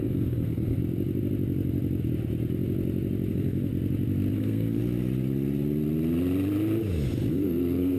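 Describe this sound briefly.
Motorcycle engine heard from the rider's seat, pulling up through the gears with the pitch rising and dropping at each shift, easing off.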